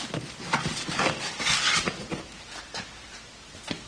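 Old racing fuel cell foam crunching and rustling as a gloved hand pulls it out through the cell's opening. It is a series of irregular crackles, dense at first and sparser near the end. The foam is aged, still flexible but a little crunchy.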